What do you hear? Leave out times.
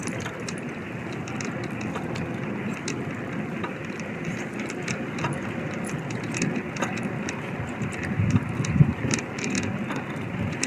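Bicycle riding along: a steady low rumble of tyres on the road with scattered small rattles and clicks from the bike.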